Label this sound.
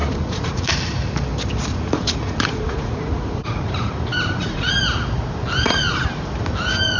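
tennis ball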